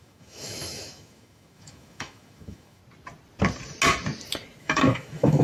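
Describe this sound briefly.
Hard craft items being handled and set down on a cutting mat: scattered light clicks.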